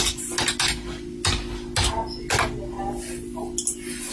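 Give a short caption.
Typing on a computer keyboard.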